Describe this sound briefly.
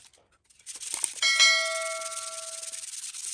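A Ford 3600 tractor brake plate being rubbed down by hand, a steady scraping hiss with a few short breaks.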